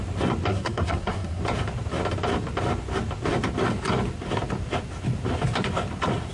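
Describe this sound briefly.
Screwdriver turning a screw into the armrest handle of a car door panel: faint, irregular small clicks and scrapes of metal on metal and plastic.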